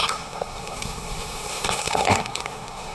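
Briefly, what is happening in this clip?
Knife cutting meat away from a bison carcass.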